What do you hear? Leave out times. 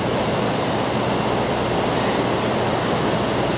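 Steady rushing outdoor background noise, like wind on the microphone, with a low steady hum beneath it and no distinct sounds.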